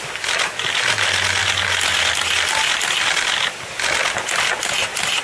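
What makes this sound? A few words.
foliage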